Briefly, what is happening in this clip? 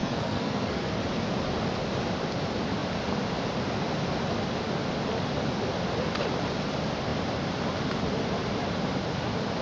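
Steady rush of white water: river rapids pouring over rock.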